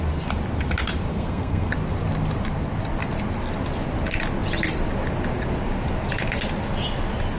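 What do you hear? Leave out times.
Cat crunching dry kibble: scattered sharp crunches at an uneven pace, over a low background rumble.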